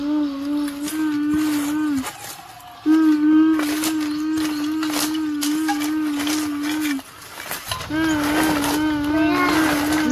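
A ghostly humming voice holding one wavering note in long stretches, breaking off briefly about one and a half seconds in and again about six and a half seconds in, over scattered light clicks.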